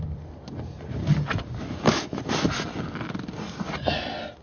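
Handling noise as a hand rummages in a plastic dash storage cubby and pulls out an audio cable: scraping and rustling, with several sharp clicks and knocks in the middle and a longer scrape near the end.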